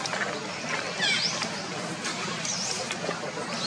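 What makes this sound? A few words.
bird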